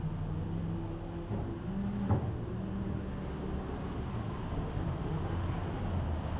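Street traffic: motor vehicle engines running steadily, with one short sharp knock about two seconds in.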